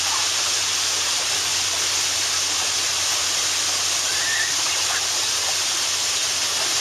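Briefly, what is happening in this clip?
Loram shoulder ballast cleaner at work on the track: its engine running and its digging wheel churning through ballast make a loud, steady, hissing rush.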